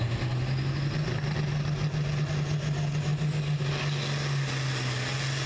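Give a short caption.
Hot farm class pulling tractor's diesel engine running flat out under load as it drags a weight-transfer sled.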